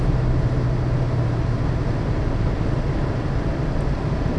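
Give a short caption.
Steady engine and road noise heard from inside a moving car's cabin.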